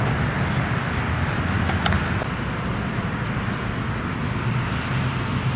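Steady low rumble of vehicle noise, with a single sharp click about two seconds in.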